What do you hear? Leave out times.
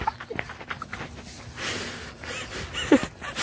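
Firecrackers finishing off.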